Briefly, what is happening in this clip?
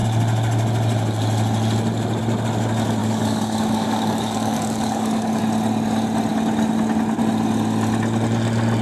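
New Holland 1545 combine harvester running steadily as it cuts and threshes rice, its diesel engine giving a constant hum.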